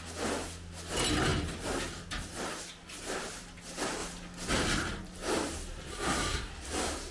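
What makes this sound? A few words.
broom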